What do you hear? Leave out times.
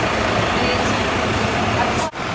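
Loud, steady background din with a few faint, indistinct voices.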